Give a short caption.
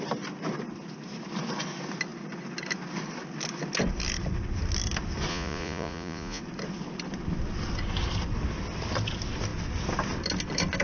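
Hand-tool work on a car gearbox: scattered metallic clicks and knocks.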